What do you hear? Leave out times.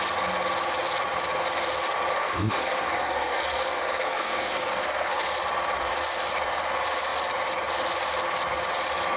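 Film projector running, a steady mechanical rasping noise with a few constant tones.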